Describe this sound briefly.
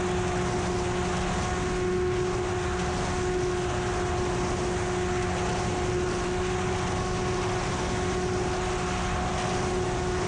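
Model airplane's engine and propeller running at a steady, unchanging pitch, heard close up from a camera mounted on the plane in flight, with air rushing over the microphone.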